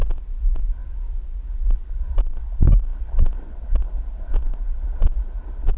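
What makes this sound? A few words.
footsteps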